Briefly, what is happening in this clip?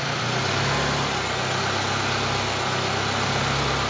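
Forklift engine running under load as it pushes a traction engine along on skates.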